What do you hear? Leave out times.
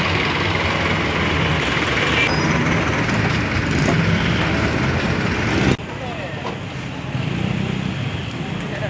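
Busy city street traffic: jeepney and other vehicle engines running close by, with people's voices around.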